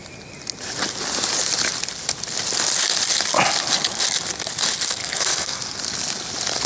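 Dry fallen leaves rustling and crackling as they are disturbed: a run of quick, irregular crackles that starts a little over half a second in and eases off near the end.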